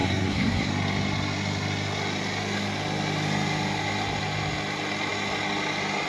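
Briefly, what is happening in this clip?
Pressure washer running and spraying: a steady motor hum under a loud hiss of spray.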